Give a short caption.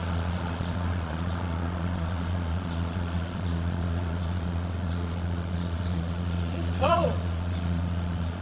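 A steady low hum of a running vehicle engine on a city street.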